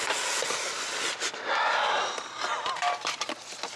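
Small plastic clicks and rustling from wiring-harness connectors and loose wires being handled behind a car's dashboard, with a longer rustle near the middle.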